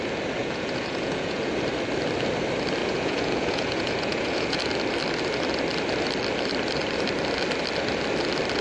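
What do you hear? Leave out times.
Steady rush of wind and road noise on the microphone of a camera riding on a motorcycle at road speed.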